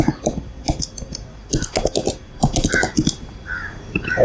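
Typing on a computer keyboard: quick runs of keystrokes separated by short pauses, as an email address is typed in.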